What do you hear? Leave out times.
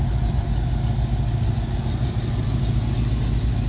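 Car engine running steadily with a deep rumble.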